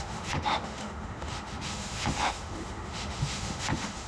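Kitchen knife slicing a peeled onion into thin rounds on a bamboo cutting board: three sharp cuts, each ending in a tap on the board, about a second and a half apart.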